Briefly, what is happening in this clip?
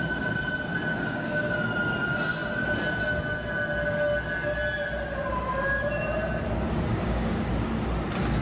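A New York City Subway R188 train pulling into an underground station: a loud, steady rumble of wheels on rail as the cars run past.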